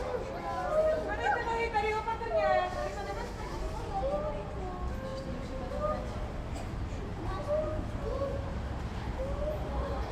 Divadlo v Dlouhé
school children leaving the theater performance in the passage.